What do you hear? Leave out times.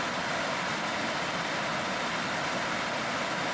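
Floodwater pouring over a dam's overflow spillway.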